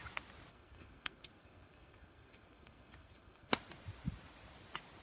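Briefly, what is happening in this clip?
Hatchet striking a stick of firewood with short, light chops to make kindling.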